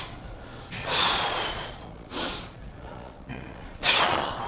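A weightlifter's forceful, heavy breaths, three in a row, as he braces for a heavy barbell set. A sharp click comes near the start.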